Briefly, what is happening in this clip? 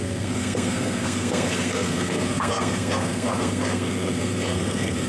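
A spoon stirring and scraping through a frying tomato-onion masala in a metal pan, in short irregular strokes, with a light sizzle. A steady low hum runs underneath.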